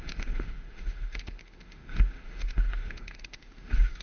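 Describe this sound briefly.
Mountain bike descending a rough dirt and gravel trail at speed: wind rumble on the microphone under a steady hiss, with frequent irregular knocks and rattles as the bike hits rocks and roots.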